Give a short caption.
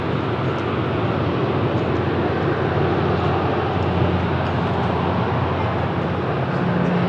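Jet airliner engines running: a steady, even noise with faint held humming tones, swelling slightly and easing again without any sharp change.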